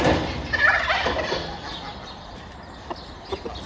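Domestic turkey tom gobbling in the first second and a half, a rapid rattling call, with quieter farmyard bird calls after it.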